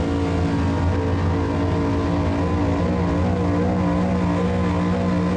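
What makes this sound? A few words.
truck engine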